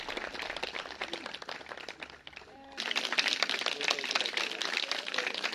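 Applause: many hands clapping, with a few voices over it in the second half and an abrupt change about three seconds in.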